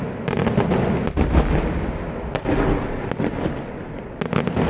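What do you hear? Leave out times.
Daytime fireworks: aerial shells bursting into clusters of small report charges.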